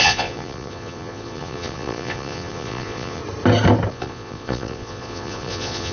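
Chicken and bell pepper pieces simmering in soy-sauce liquid in a pot on the stove, a steady low bubbling. Two sharp knocks stand out, about a third of half a second in and again near three and a half seconds in.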